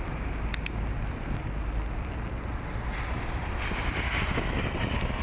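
Wind buffeting the microphone: a loud, gusting low rumble with two short clicks under a second in, and a hiss that swells up from about three seconds in.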